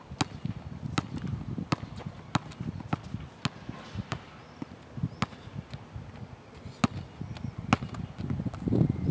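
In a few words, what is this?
basketball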